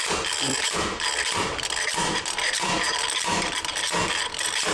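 Slide hammer on a diesel injector puller worked up and down hard, a rapid run of metallic clanks and scraping. The seized injector does not move.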